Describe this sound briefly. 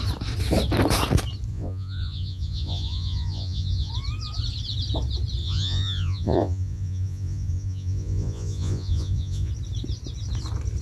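Young kittens mewing in short, high calls that rise and fall, several times and spread out, over a steady background of many birds chirping.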